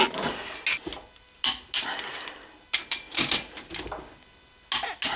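Torque wrench tightening cylinder-head stud nuts on a Toyota 5E-FE engine block: a series of sharp metal clicks, irregularly spaced, with a quick run of them about three and a half seconds in.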